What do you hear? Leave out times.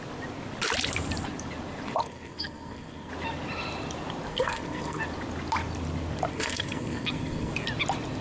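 Marsh ambience with many short, scattered bird calls.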